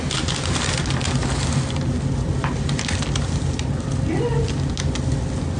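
Soft rustling and crinkling from the paper-covered headrest, with a few faint clicks, as hands settle and position the head for a neck adjustment. A steady low room hum sits underneath.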